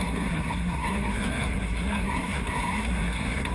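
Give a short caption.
Loud, steady in-car noise of a Chenowth off-road racing buggy at speed: its Nissan VQ35 3.5-litre V6 running hard, with drivetrain, chassis and tyre noise over rough dirt.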